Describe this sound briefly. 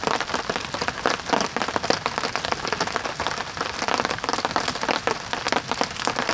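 Campfire crackling: a dense, irregular run of sharp snaps and pops from burning wood.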